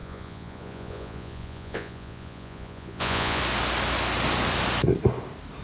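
Polished granite plate gliding across a lapped granite surface plate, making a faint steady hiss that starts about three seconds in and stops suddenly about two seconds later.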